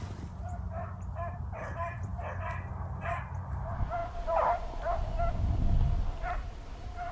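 Beagles baying steadily in the distance, short repeated cries about two or three a second: the pack is on a rabbit's scent trail and giving chase. A low rumble rises from about halfway through.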